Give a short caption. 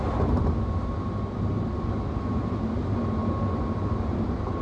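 Keikyu 600 series electric train (Mitsubishi GTO-VVVF) running at speed, heard from inside the car: a steady wheel-and-track rumble with a constant high whine, and a few knocks over rail joints early on.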